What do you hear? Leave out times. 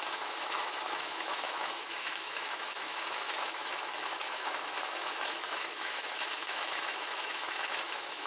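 Ground turkey sizzling steadily as it browns in a frying pan on an electric stove, with the spatula stirring and scraping through it.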